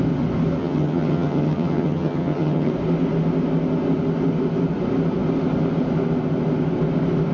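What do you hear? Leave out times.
Matterhorn Gotthard Bahn rack-railway train running on its cog-rail line, heard from on board as a loud, steady mechanical drone with a constant low hum.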